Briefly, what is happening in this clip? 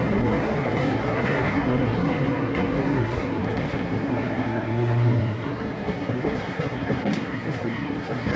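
Passenger train coaches running along the track, heard from an open doorway: a steady rumble of wheels on rail.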